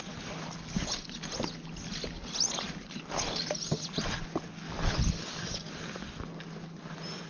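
Fly line swishing and rustling as it is cast and stripped in from a float tube, with light water sounds against the tube and scattered soft clicks over a faint steady low hum.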